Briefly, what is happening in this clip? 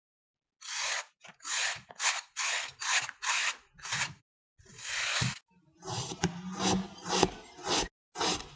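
Kinetic sand being cut with a blade.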